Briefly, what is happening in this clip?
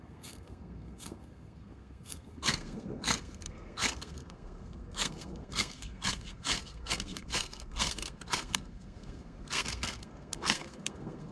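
Ferrocerium rod struck repeatedly with a scraper to throw sparks into fibre tinder.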